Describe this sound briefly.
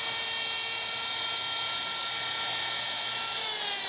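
Die grinder used as a router with a V-groove bit, running with a steady high whine.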